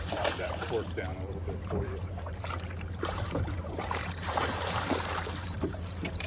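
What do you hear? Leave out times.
Boat's outboard motor idling with a low steady hum.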